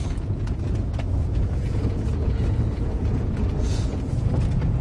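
Interior noise of a 2005 Nissan Maxima under way: a steady low rumble of road and its 3.5-litre V6 engine heard from inside the cabin, with a few light clicks.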